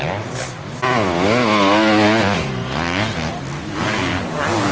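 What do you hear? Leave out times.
250cc four-stroke motocross bikes revving hard as they pass one after another, the engine pitch rising and falling with each throttle opening and gear change. About five bikes go by.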